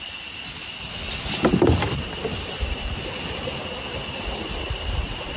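Night insects chirring steadily at one high pitch, with a single short knock about one and a half seconds in.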